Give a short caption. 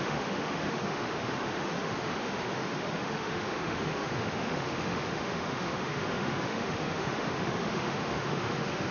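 Floodwater of a swollen river pouring over a reservoir dam's spillway: a steady, loud rush of water.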